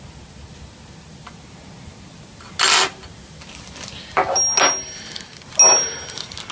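A plastic bag of replacement seals being handled and opened: a short rustle about three seconds in, then several sharp clicks and knocks of small parts, two of them leaving a brief high ring.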